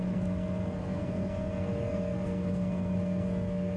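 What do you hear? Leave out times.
Embraer E170's twin GE CF34-8E turbofan engines running at taxi power, heard from inside the cabin: a steady drone with a low hum and whining tones.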